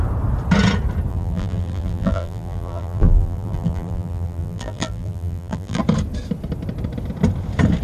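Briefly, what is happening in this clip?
Pots and a pan being handled, giving irregular clinks, clicks and knocks.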